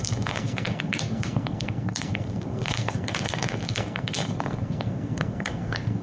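Clear plastic wrapping film crinkling as hands peel it off a block of yokan: a string of short, sharp crackles, busiest around the middle.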